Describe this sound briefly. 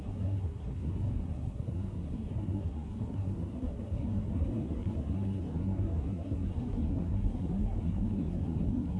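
Steady low engine rumble, heard from inside a car's cabin.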